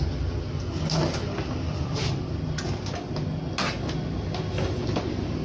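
Scattered clicks and light knocks from hands pressing the front-panel buttons of a Sony VCD mini hi-fi component and handling a cable, over a steady low hum. The system has power but no sound output, so no audio comes from it.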